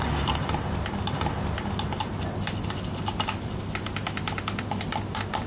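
Stir stick tapping and scraping against the sides of a plastic mixing cup, a quick irregular run of light clicks, as water-based paint is mixed with its reducer.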